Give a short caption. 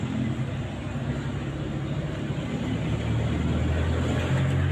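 Low engine rumble of a motor vehicle, growing steadily louder.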